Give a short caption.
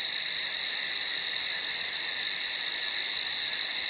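Night-time ambience: a faint insect trill.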